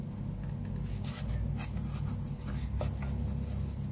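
Crochet hook and T-shirt yarn rubbing and scratching as single crochet stitches are worked: a string of soft, scattered scratches over a steady low hum.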